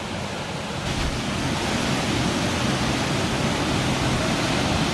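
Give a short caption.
Salto del Laja waterfall.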